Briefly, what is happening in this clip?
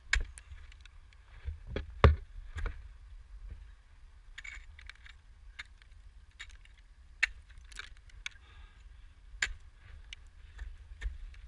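Ice tools and crampons striking ice in irregular knocks.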